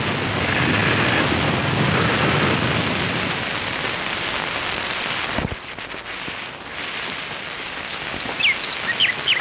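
Sea surf breaking on rocks: a loud, rumbling wash of waves that cuts off abruptly about five and a half seconds in. A quieter hiss follows, with a run of short, high, downward-gliding chirps near the end.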